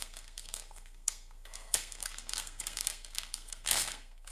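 Metallised anti-static bag holding a graphics card crinkling as it is lifted and handled, in irregular crackles with a louder rustle about four seconds in.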